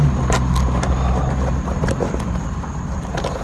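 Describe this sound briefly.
Scattered crackles and sharp clicks as hands flex and pick at the crumbling rubber sole and torn upper of a worn-out Timberland boat shoe that is breaking apart, over a low steady hum.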